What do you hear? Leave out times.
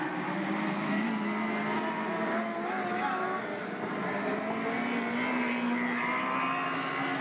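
Several race car engines running hard together, their pitches rising and falling as the cars accelerate and lift around the track.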